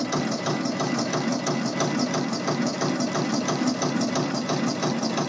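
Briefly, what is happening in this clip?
Decor two-color automatic rhinestone setting machine running a design, its head picking and placing hotfix stones with a rapid, even, unbroken mechanical clatter.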